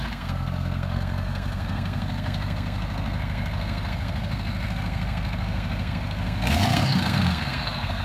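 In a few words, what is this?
diesel engine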